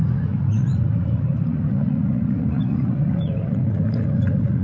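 A steady, low engine hum with a few faint, high chirps over it.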